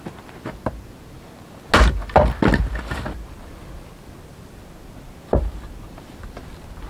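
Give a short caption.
Hand-forged felling axe splitting small firewood rounds on a chopping block: sharp chops and wood cracking apart, with split pieces knocking down.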